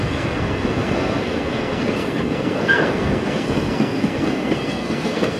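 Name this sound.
freight train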